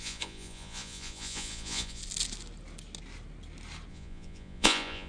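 Light clicks and rustling of rifle handling, then a single sharp gunshot near the end.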